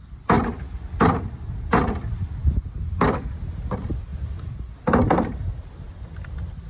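Hatchet chopping a skinned raccoon carcass into pieces on a wooden block: sharp chops at irregular spacing, about six in all, the last two close together.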